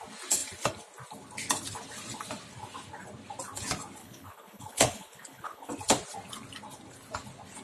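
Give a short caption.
Metal ladle stirring halved karanda fruit in syrup in a large stainless steel pot, clinking and scraping against the pot's side with irregular sharp knocks.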